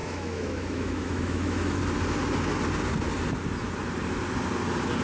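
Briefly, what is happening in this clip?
Cessna 208 Caravan's single Pratt & Whitney PT6A turboprop engine and propeller running at high power as the plane rolls down the runway.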